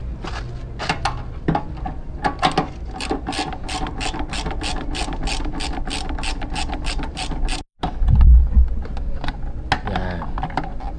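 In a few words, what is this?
ratchet wrench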